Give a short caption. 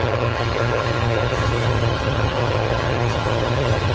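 Train rolling past on the tracks, with wheels clicking over the rail joints.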